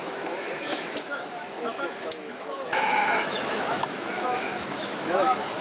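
A sheep bleats once, a held call of about a second midway through, over scattered chatter of people's voices.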